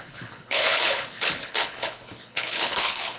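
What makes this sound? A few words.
paper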